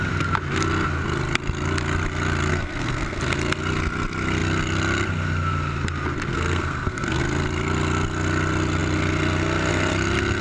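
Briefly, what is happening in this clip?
A racing lawn tractor's 18 hp Briggs & Stratton Vanguard V-twin engine running hard, its pitch rising and falling several times as the throttle opens and eases through the turns. Clattering knocks from the chassis over the dirt run through it.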